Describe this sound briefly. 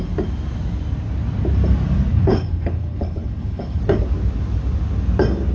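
Small metal parts and hand tools clinking and knocking at irregular intervals, about a dozen light strikes with a few louder ones, over a steady low hum.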